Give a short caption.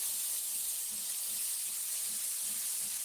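Steam locomotive on the move.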